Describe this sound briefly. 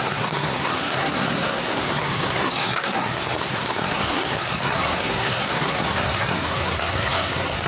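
Steady rain falling on a wet street, with a few short clinks from steel serving vessels and a ladle.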